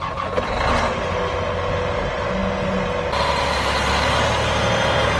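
Heavy John Deere tractor diesel engines under load as a wheeled tractor tugs a stuck 9560RT track tractor out of deep mud on a tow rope. The engines get louder about half a second in and again, fuller, about three seconds in.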